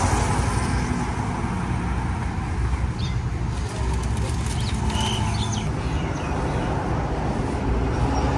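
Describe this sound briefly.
Road traffic running steadily.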